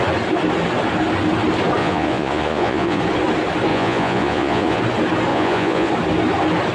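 Swift, muddy stream rushing over rocks and a small rapid: a steady, even rush of water.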